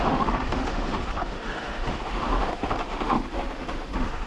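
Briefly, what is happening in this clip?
Mountain bike riding down a rocky, loose-gravel trail.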